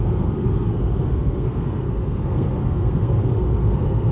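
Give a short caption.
Car travelling at highway speed: a steady low rumble of road and engine noise.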